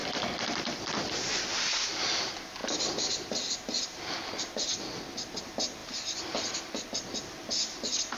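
Marker pen writing on a whiteboard: faint, irregular short scratches and taps of the felt tip as figures are written.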